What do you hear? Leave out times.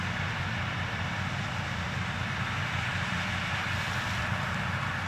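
New Holland combine harvester running steadily in a barley field, with a tractor working alongside: a continuous engine and machinery drone.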